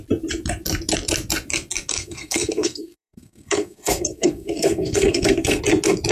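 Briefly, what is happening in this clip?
A screwdriver backing screws out of an Xbox Series X's base.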